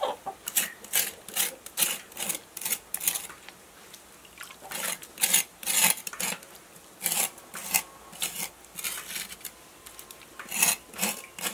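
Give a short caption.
Cleaver blade scraping the singed, blackened skin off a pig's foot.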